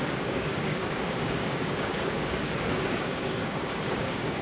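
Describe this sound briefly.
Heavy rain falling steadily, an even hiss with no distinct thunderclaps.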